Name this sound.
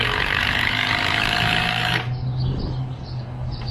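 power drill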